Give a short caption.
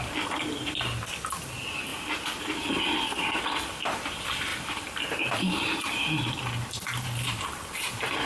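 A person chewing fried fish, chips and salad: wet mouth sounds and soft crunches with scattered sharp clicks, and a few short low hums.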